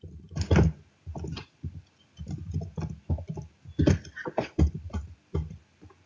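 Computer keyboard being typed on: an irregular run of key clicks and thuds that stops about six seconds in.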